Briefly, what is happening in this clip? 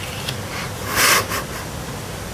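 Pokémon trading cards slid one past another in the hand, three short swishes as cards are moved from the front of the stack to the back, with a few light taps of card edges.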